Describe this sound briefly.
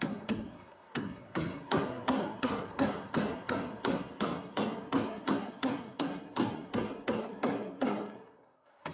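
A hammer driving nails to fasten a sliding glass door's frame into its opening.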